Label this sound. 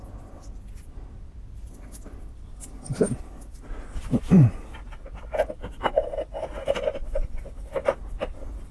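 bolts handling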